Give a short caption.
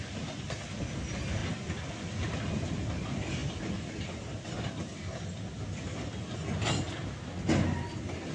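Freight gondola cars rolling slowly along the track in a switching move, with a steady rumble of steel wheels on rail.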